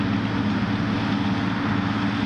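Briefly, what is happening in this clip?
CAT Challenger tractor's diesel engine running steadily while pulling a scraper pan, a constant low engine drone at an even level.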